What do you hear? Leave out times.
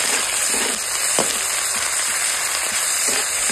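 Sliced onions and ginger-garlic paste sizzling in hot oil in a metal wok, stirred with a metal spatula that scrapes the pan now and then.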